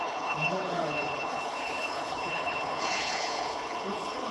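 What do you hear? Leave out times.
Steady din of radio-controlled model trucks and machinery running.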